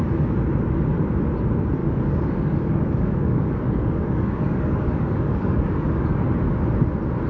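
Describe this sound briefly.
Boeing 787-8 Dreamliner's jet engines rumbling steadily at a distance as it touches down and rolls out along the runway.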